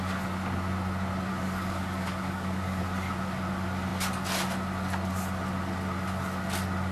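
Steady low hum under faint hiss, with a few brief dry scrapes about four seconds in and again near the end, fitting the steel points of wing dividers being dragged along vegetable-tanned leather to scribe a line.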